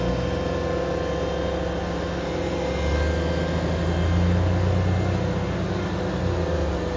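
Ventrac 4520 compact tractor's engine working under load as the tractor climbs out of soft pond muck, getting louder a few seconds in and easing off near the end.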